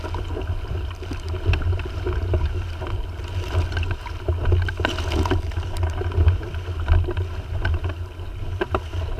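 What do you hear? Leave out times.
Water sloshing and splashing against the hull of a Tiwal 3 inflatable sailing dinghy under way, over a steady low rumble of wind on the microphone. Occasional sharper splashes or knocks stand out.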